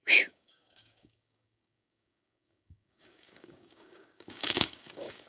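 Dry twigs and brush rustling and snapping as someone pushes through leafless scrub: one sharp snap about half a second in, then steady rustling from about halfway, with louder crackles near the end.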